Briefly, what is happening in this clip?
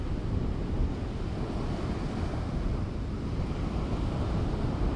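Gulf of Mexico surf breaking and washing up a sandy beach in rolling swells, with wind buffeting the microphone.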